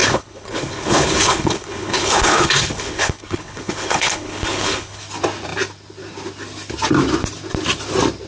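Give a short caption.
Cardboard box and paper packing being opened by hand: irregular rustling, scraping and tearing of cardboard and paper with a few sharp taps.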